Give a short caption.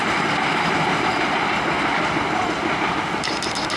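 Passenger train coaches rolling away on curved track, their wheels running over the rails, fading steadily as the train recedes.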